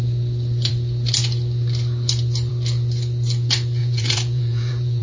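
Light metallic clicks and taps of a Great Lakes Holiday 98 spincast reel's parts knocking together as its foot is fitted back on, a dozen or so scattered ticks over a steady low hum.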